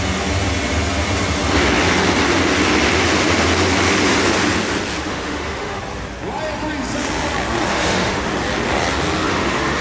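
A full gate of dirt bikes revving together at the start line. The sound swells to its loudest about one and a half seconds in as the pack launches, then continues as the bikes race around the track. Voices can be heard in the second half.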